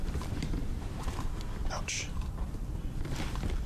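Wind buffeting the microphone as a steady low rumble, with a few faint taps from a bluegill being handled on a plastic bump board and a short breathy hiss about two seconds in.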